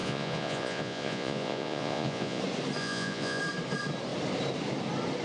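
Miniature railway passenger train rolling along ground-level track, heard from a ride-on carriage: a steady rumble of small wheels on the rails. A faint high squeal comes about two and a half seconds in.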